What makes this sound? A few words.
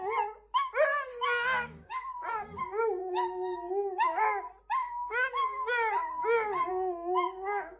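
dog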